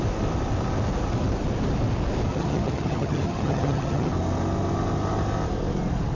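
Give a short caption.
Motorcycle being ridden at speed: steady, loud wind noise on the microphone over the running engine.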